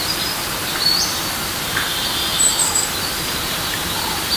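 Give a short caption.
Forest stream running with a steady rush of water, and small birds chirping and calling above it throughout.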